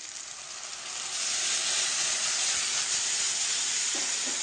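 Sour buttermilk poured into a hot kadai of oil-fried green chillies, hissing loudly as it hits the hot oil. The hiss swells about a second in and then holds steady.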